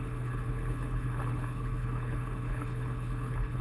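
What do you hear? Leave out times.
Tractor engine running at a steady, unchanging speed under load while pulling a plow through the soil, heard from inside the cab as a constant low drone.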